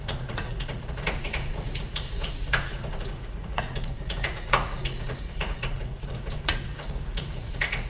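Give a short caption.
Greaves wedge straight razor being honed on a wet 1.5K stone in rolling, heel-leading strokes. The blade scrapes softly on the stone, with scattered light clicks as the spine turns over on the stone, over a steady low hum.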